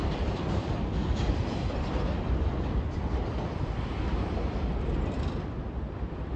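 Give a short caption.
New York City subway train running past, its wheels clicking over the rail joints.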